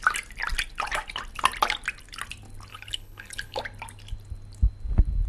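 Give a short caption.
Small water splashes and drips at the surface of a koi pond, coming in irregular clusters with short pauses between them.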